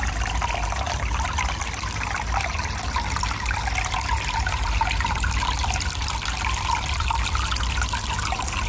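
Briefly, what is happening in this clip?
Water trickling steadily from a rock spout into a whisky-barrel pond, with a steady low rumble underneath.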